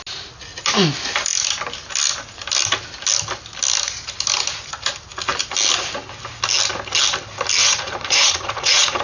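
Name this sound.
ratchet wrench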